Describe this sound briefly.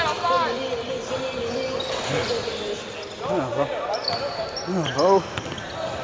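Basketball dribbling on a hardwood gym floor during a pickup game, with scattered short shouts from players, all echoing in a large indoor gym.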